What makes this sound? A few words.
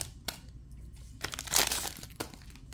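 booster pack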